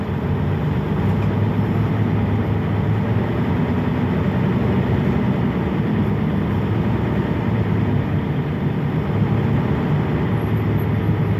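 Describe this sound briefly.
Mercedes-Benz O 405 city bus heard from the passenger cabin, its straight-six diesel running steadily with a thin steady whine.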